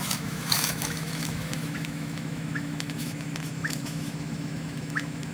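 Short rising peeps of a young karapuak bird, about one a second, over a low steady hum with scattered clicks and rustles.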